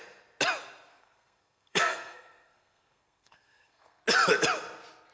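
A man coughing in a string of separate coughs: a quick pair at the start, single coughs about a half and one and a half seconds in, and a harder double cough near the end, each dying away quickly.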